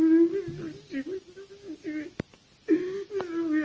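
A boy wailing aloud in long, drawn-out, wavering cries, with a short break before the second cry. A single sharp click comes in the break.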